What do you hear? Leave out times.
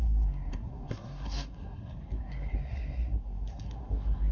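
Trading cards being handled and slid into clear plastic sleeves: soft plastic rustling and scattered small clicks.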